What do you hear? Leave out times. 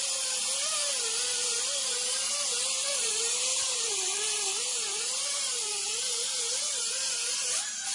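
Low steady shop hum.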